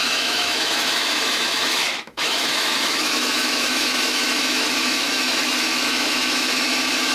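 Small electric food chopper running, chopping garlic and parsley fine: a split-second burst, a run of about two and a half seconds, then a steady run to the end, with two brief breaks between.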